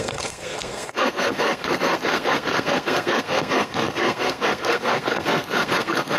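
Sawvivor backpack saw cutting through a dead log in fast, even strokes, about four a second, starting about a second in.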